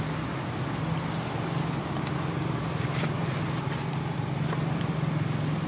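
Outdoor ambience: insects droning steadily in a high, even band, over a low steady hum, with a few faint clicks.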